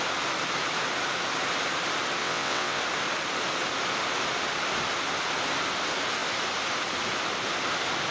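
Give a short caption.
Heavy rain pouring down in a steady, loud rush.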